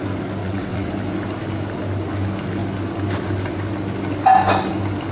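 Boiled prawns tipped from a bowl into a clay pot of simmering masala gravy, with a faint steady bubbling hiss. A brief loud knock about four and a half seconds in.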